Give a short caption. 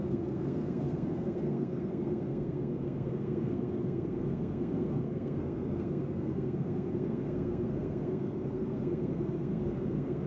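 Steady cabin noise inside a Boeing 737-800 airliner in flight: a constant low drone of its CFM56 jet engines and the airflow past the fuselage, with a steady hum running through it.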